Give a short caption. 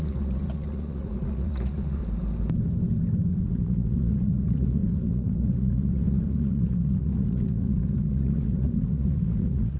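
A few knocks on the boat and dock.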